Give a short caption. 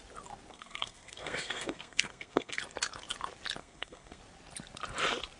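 Close-up mouth sounds of eating spicy chicken feet: biting, chewing and gnawing at skin and cartilage, with irregular wet crunches and sharp clicks all through and a few longer, noisier chewing spells.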